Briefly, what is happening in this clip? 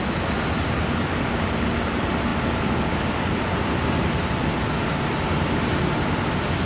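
Steady, unbroken rushing noise with a low rumble beneath it, holding the same level throughout.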